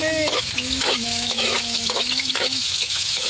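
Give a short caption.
Garlic, ginger and shallots sizzling in hot oil in a wok, with a metal ladle stirring and scraping them across the pan in a run of short strokes.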